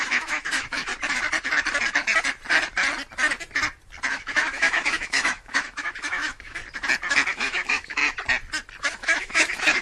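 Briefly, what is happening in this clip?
A large flock of wild geese calling all at once.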